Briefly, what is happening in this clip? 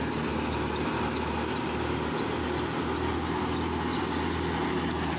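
Stationary wheat thresher running steadily with a continuous low mechanical hum while cut wheat is fed into it.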